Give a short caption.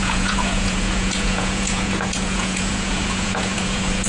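Soft eating sounds from someone eating watered rice by hand.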